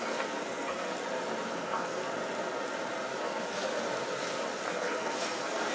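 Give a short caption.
Chopped goat trotters sizzling steadily as they are tipped into hot oil and masala paste and stirred in the pan.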